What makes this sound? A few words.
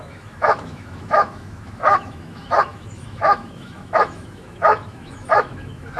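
dog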